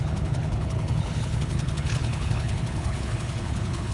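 HMT 5911 tractor's diesel engine idling steadily, a low even rumble.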